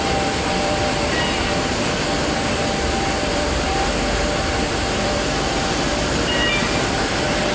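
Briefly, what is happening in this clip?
Steady loud running noise of an eight-colour central-impression flexo printing press in production.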